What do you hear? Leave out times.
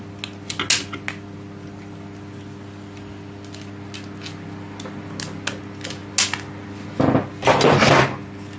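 Small sharp clicks and snips of hand tools and wires being worked on a vacuum cleaner's power-cord reel, scattered irregularly.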